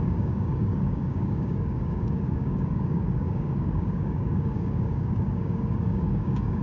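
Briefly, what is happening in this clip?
Steady cabin noise of a Boeing 737-800 on approach: the CFM56-7B turbofans and the airflow make a constant deep rumble, with a steady hum of two tones on top.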